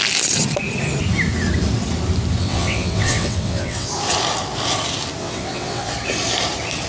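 Cucumber seeds and pulp scraped out with the curved steel blade of a foot-held cutter: a loud wet scrape in the first moment, ending in a click just under a second in. After it, faint bird and insect chirps.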